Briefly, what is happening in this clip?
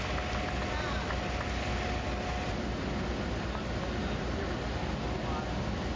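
Steady low rumble of idling fire engines, with indistinct voices in the background.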